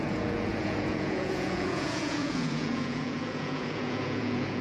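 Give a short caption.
Race car engines running in the pit lane: a steady, loud drone whose pitch shifts slightly now and then.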